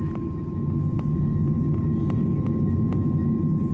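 Boeing 737-900ER cabin: the CFM56 jet engines give a loud, steady rumble with a thin steady whine, and the loudness builds slightly about a second in. About five sharp clicks or knocks come at irregular intervals.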